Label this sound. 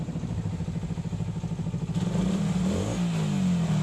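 motorcycle engine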